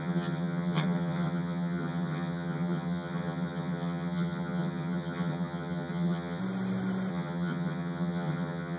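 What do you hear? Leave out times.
Steady low electrical hum with a faint even hiss, the recording's background noise; no other sound.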